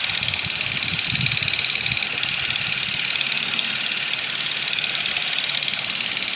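Steady high-pitched buzzing of an evening insect chorus, with a very rapid, even pulse and no letup. A little low rumble comes early on, and a couple of faint clicks come near the end.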